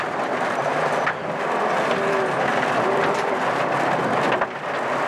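Audi 80 quattro rally car at speed on a gravel road, heard from inside the cabin: the engine running under load beneath a steady roar of tyres and gravel, with a few sharp knocks of stones hitting the car.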